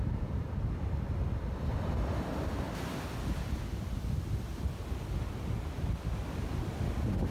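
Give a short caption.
Ocean surf breaking and washing up a sandy beach, with heavy wind rumble on the microphone.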